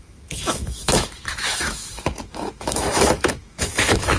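Handling noise from a vinyl LP and its packaging: a brief low thump at the start, then irregular rustling and scraping with a sharp crack about a second in.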